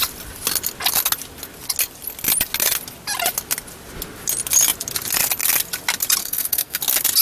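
Steel parts clinking and rattling against a welded steel frame as they are handled and fitted, a quick irregular run of sharp metallic clicks and taps.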